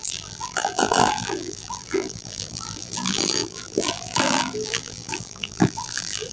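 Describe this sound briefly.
Fish curry boiling in a steel kadai over a wood fire: a steady hiss with irregular sharp pops and crackles.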